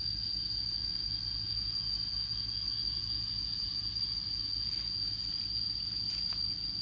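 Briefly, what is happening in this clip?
A steady high-pitched tone holds without a break over a constant low rumble, with a few faint rustles and clicks.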